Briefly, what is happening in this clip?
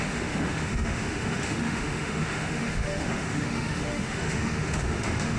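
Apple sorting line running: the steady clatter and hum of its conveyor belts and brush rollers, with occasional knocks.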